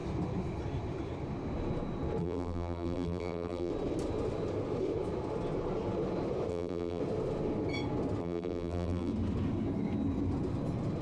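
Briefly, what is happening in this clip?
Tram running along its track, heard from aboard.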